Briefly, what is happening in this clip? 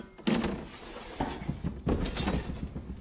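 Chopped straw being scooped from a plastic tub and packed down into a wire-mesh basket with a long-handled tool: irregular rustling with frequent knocks and clinks of the tool against the tub and the wire mesh.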